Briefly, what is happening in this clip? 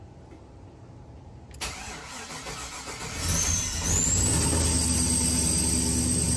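Chevy Caprice Classic engine being started after storage.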